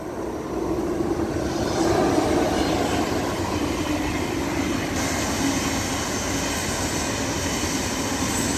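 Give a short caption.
Long single-deck passenger train passing close: a steady rush and rumble of wheels on the rails.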